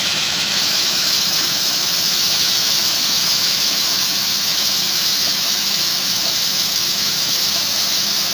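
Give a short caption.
High-speed maize sheller running under load, its 16 hp engine driving the shelling drum as cobs are fed through: a steady low engine hum under a dense, rushing rattle of cobs and kernels passing through the machine.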